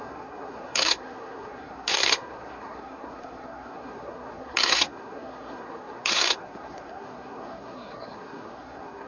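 Camera shutter firing in five short bursts, each a fraction of a second long and irregularly spaced, over a steady low hiss.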